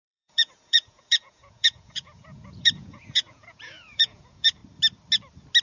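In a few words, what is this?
prairie dog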